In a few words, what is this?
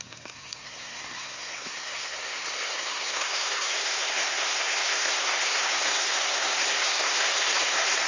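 rain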